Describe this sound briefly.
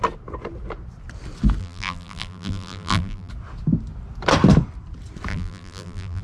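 Handling noise: hand tools and wiring being picked up, moved and set down on a plywood work board, an irregular series of knocks, clicks and rustles.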